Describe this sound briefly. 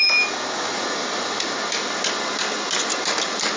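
A steady rushing hiss, like a forge or torch burner heating steel.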